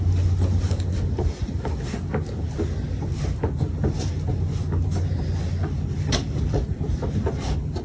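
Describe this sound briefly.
Pygmy goat's hooves and a child's shoes tapping and scuffing on wooden deck boards as the goat is walked and set up on a lead: scattered irregular clicks and knocks over a steady low rumble.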